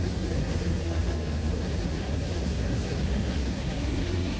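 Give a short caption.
A steady, unbroken low engine drone.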